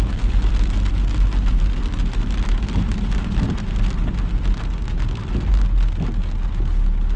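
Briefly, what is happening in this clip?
Car driving through rain on wet city streets: a steady low road rumble under the even hiss of rain and tyres on wet tarmac.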